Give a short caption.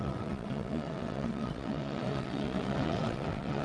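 Bus running on the move: a steady rumble of engine and road noise.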